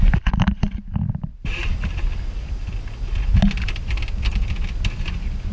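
Electrical cables being pushed and pulled through a cramped wiring locker: an irregular patter of small clicks and rustles, with one sharp knock about three and a half seconds in.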